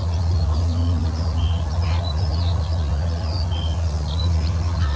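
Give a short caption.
Background birds chirping in many short, scattered calls over a steady low rumble.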